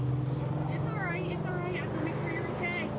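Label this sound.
car engine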